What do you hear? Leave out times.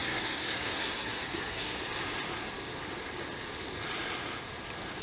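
Steamboat Geyser venting steam.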